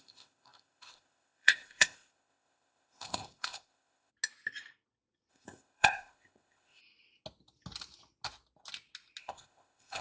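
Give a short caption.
Metal spoon clinking and scraping against a glass mixing bowl and a metal springform pan as sliced apples are spooned across, in irregular sharp taps.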